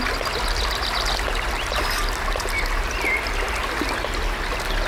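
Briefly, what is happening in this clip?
Steady rush of a shallow river flowing over stones, with small birds chirping now and then and a few dull low bumps close by.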